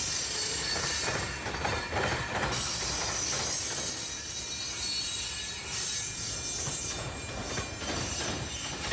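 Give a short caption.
Freight train rolling past close by.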